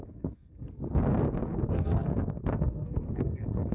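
Wind buffeting the microphone in loud, uneven gusts, with indistinct voices under it.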